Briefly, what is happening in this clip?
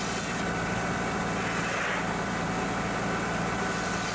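Tractor engine running steadily, driving a grain auger as shelled corn pours from a truck into the auger's hopper. A few short scrapes of a scoop shovel working the corn.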